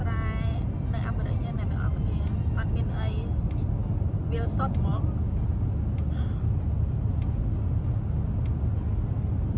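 Steady low rumble of road and engine noise heard from inside a moving car at highway speed. A voice speaks a few short phrases over it in the first half.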